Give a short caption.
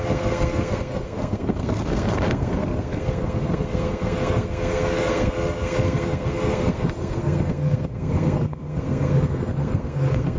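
Bay boat's outboard motor running at planing speed, mixed with the rush of the wake and wind on the microphone. The engine note shifts a few times as the throttle changes.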